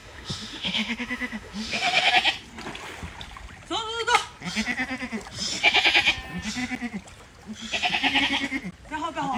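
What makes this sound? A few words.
goat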